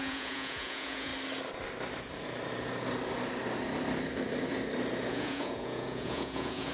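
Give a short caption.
Electric demolition hammer chiselling up old ceramic floor tiles and their cement bed, running loud and continuous with a steady high whine; the tone shifts a few times.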